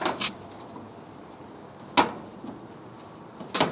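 Sharp clicks from a gas grill's burner control knobs being turned to light the burners: two close together about a third of a second in, one near the middle, and two more close together near the end.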